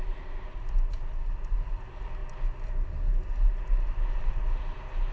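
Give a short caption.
Bicycle riding on a paved trail: wind buffeting a handlebar-mounted camera's microphone as a deep, steady rumble over the hiss of tyres rolling on the surface.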